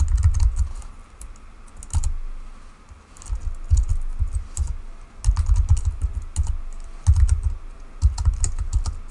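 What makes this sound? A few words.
keyboard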